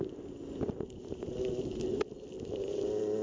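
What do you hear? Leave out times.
Rotax Senior Max kart's 125 cc single-cylinder two-stroke engine at racing revs, its pitch climbing on the straights and dropping several times as the throttle comes off for corners, heard from an onboard camera.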